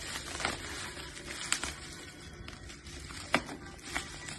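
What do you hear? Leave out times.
Scissors snipping through the plastic and bubble-wrap packaging of a parcel, the wrap crinkling as it is cut and handled, in many sharp, irregular snips and crackles.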